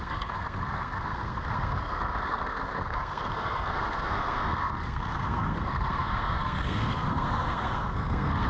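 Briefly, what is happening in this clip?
Skis scraping and hissing over hard-packed piste snow while skiing downhill, with wind rushing over the camera's microphone.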